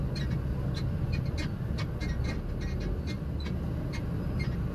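Container lorry cab interior while driving slowly: a steady low rumble of the engine and road, with frequent irregular short clicks and rattles.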